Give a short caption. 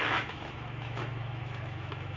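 Packing tape being peeled off a black plastic-bag parcel wrapping.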